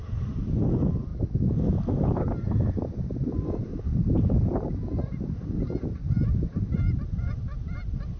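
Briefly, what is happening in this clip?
Canada goose honks and clucks, repeated in short series, over a steady rumble of wind on the microphone.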